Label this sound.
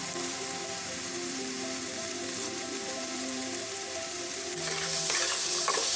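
frying food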